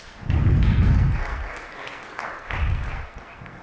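Brief applause from the audience in the chamber, starting about half a second in and fading, with a smaller swell near the end.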